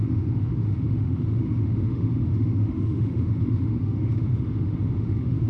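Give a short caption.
Steady low roar in the cabin of a jet airliner in flight: engine and airflow noise heard through the fuselage, unchanging throughout, with a faint steady hum above it.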